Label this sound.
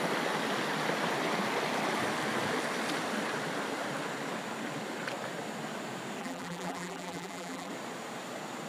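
stream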